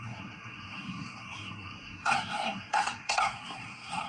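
A spoon clinking sharply against a bowl or container a few times from about two seconds in, as curd is spooned onto flour.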